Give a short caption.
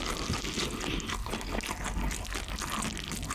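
Close-up chewing and crunching of mouthfuls of yeolmu (young radish kimchi) bibimbap with cabbage and bean sprouts, a dense run of small crisp crackles, with a spoon scooping at the plate.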